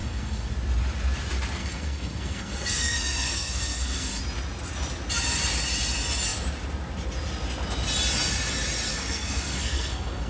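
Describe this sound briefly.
Freight train cars rolling past, their wheels squealing in high, ringing tones that come and go in long spells over a steady low rumble.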